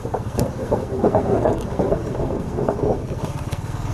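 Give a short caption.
Motorcycle engine running steadily while riding, heard from the bike as a fast, even low beat, with road and wind noise.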